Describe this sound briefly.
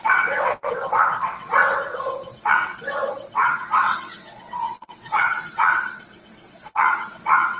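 A dog barking over and over in quick runs of short barks, with brief pauses between the runs.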